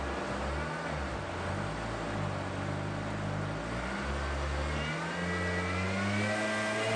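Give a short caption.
Subaru Vivio RX-R's supercharged 658 cc four-cylinder engine at full throttle on a hub dynamometer, its revs climbing steadily under load in one long pull.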